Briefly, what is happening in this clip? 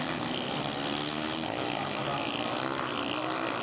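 A pack of supermoto racing motorcycles on track, several engines revving up and falling off at once in overlapping pitches as the bikes take the corners.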